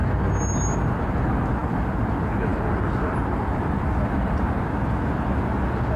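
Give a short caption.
Steady low rumble of vehicle engines and traffic, with faint low voices underneath.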